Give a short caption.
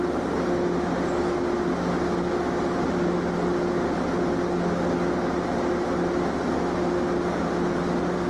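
A train passing: a steady rumble with a low hum.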